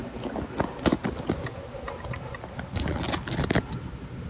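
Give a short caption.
Handling noise from gloved hands and a phone moving around the wiring.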